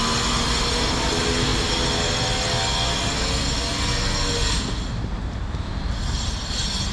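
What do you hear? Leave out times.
Street traffic with a loud vehicle passing close by.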